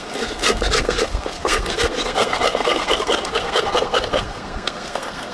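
Large kitchen knife chopping green onions on a wooden cutting board: a quick, uneven run of knocks of the blade against the wood.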